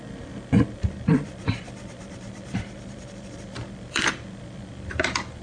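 Coloured pencil working on paper: a handful of short, sharp taps and scratches, the loudest about four seconds in.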